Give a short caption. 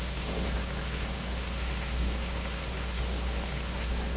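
Steady electrical mains hum with its overtones and a faint hiss underneath, unchanging throughout.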